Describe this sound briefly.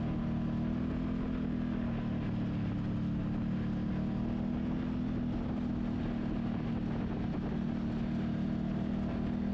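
Engine of a Can-Am Maverick side-by-side running under way.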